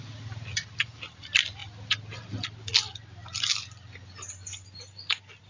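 Eating sounds of rice and chicken curry eaten by hand: irregular wet mouth smacks and clicks of chewing, several a second, over a faint steady low hum.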